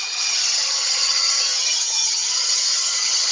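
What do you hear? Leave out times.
Angle grinder spinning up and grinding steel: a loud hiss over the motor's whine in two long passes, with the motor's pitch sagging under load. It runs free between and after the passes.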